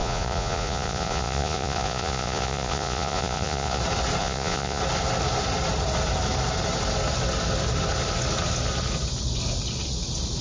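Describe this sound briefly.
Saucepan of vegetable and white-wine broth simmering: a steady bubbling noise over a low hum.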